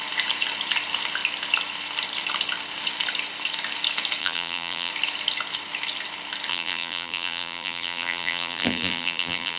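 Batter-coated cauliflower florets deep-frying in hot oil: a steady sizzle with fine crackling throughout, and a brief low bump near the end.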